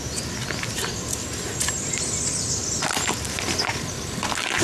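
Shoes crunching and scuffing on loose gravel as a person shifts stance and kicks: a few sharp crunches about three seconds in, then a longer scrape of grit near the end, over a faint outdoor background.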